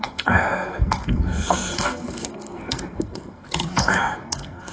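Close-up eating sounds of spicy noodles: wet chewing and short noisy mouth sounds, broken by sharp clicks of chopsticks against a plate.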